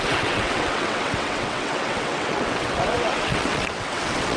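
Waves breaking and washing over shoreline rocks, a steady rushing, with wind buffeting the microphone.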